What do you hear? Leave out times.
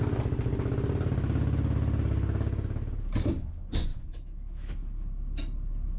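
Snow bike engine idling steadily.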